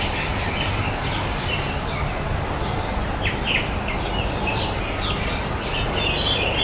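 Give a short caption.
Small birds chirping on and off.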